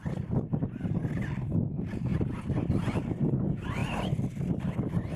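Radio-controlled monster truck driving over dirt ramps, its motor whining up and down in pitch as the throttle is worked, with a sharp rising whine about four seconds in.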